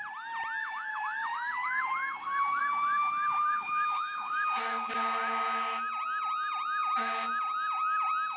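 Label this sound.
siren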